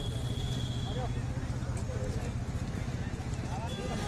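Busy roadside ambience: a motorcycle engine running nearby as a steady low drone, with faint voices of a crowd.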